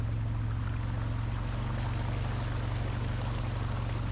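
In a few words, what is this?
flowing water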